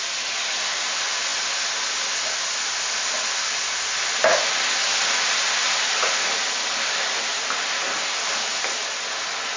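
Tinned tomatoes sizzling in a hot frying pan of mushrooms and garlic: a loud, steady hiss of steam starting as the tomatoes go in. A wooden spoon stirs and knocks against the pan a few times, loudest about four and a half seconds in.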